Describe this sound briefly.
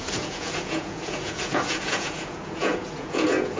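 Sponge scrubbing the stainless-steel inside of a kitchen range hood: a faint rubbing with a few louder strokes.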